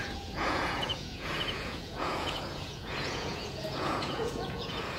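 A person breathing heavily close to the microphone after climbing, about one breath a second, with a few faint bird chirps.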